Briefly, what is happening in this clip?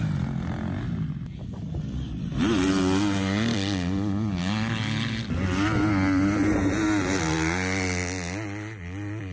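Several motocross dirt bike engines revving up and down, pitch rising and falling with throttle and gear changes, with brief dips as bikes pass.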